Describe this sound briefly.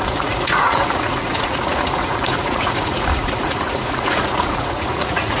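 Spicy braised chicken stew (dakbokkeumtang) simmering in a pan, a steady bubbling with faint scattered pops as it is stirred.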